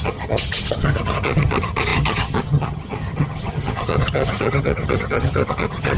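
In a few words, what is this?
dog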